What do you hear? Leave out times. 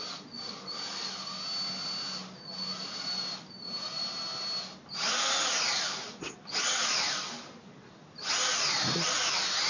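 Yellow cordless drill/driver motor whirring in many short start-stop runs, its pitch rising and falling as the speed changes.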